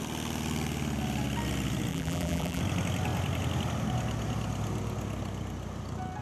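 Light floatplane's piston engine and propeller running at high power as the plane skims across the water on its floats, growing louder as it passes about halfway through and easing off toward the end.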